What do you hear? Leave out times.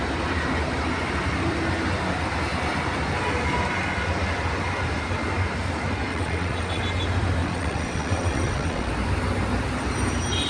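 Steady rumble of city road traffic, mixed with a diesel locomotive approaching in the distance.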